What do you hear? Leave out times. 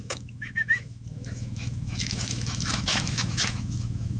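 A puppy on a leash moves about close to the microphone: scattered light clicks and rattles over a steady low hum.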